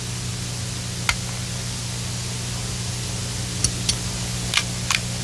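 A few short clicks and taps as a microscope's slide and knobs are handled: one sharp click about a second in, and a louder pair near the end. They sit over a steady background hiss and low hum.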